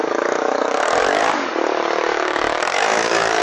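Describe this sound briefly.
Sport quad's single-cylinder four-stroke engine under hard riding, revving up and dropping back over and over as the rider accelerates, shifts and lets off.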